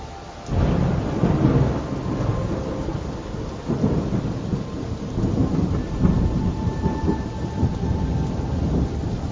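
Thunder breaks in suddenly about half a second in and rolls on in waves over steady rain, easing near the end. Faint long loon wails sound behind it.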